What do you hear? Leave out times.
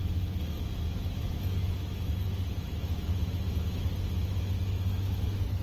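Straight-piped International DT466E six-cylinder turbodiesel pulling down the road, heard from the driver's seat as a loud, steady, deep exhaust rumble.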